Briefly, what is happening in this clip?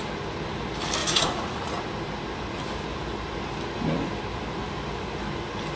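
Metal serving tongs handling crispy fried pig-ear pieces between a glass bowl and a platter.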